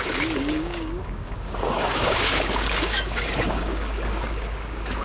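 Water splashing and sloshing around the legs of someone wading a shallow stream, in two louder surges, over the stream's steady flow.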